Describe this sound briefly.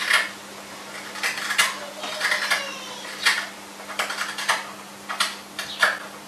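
Mora hook knife scooping out the bowl of a willow spoon.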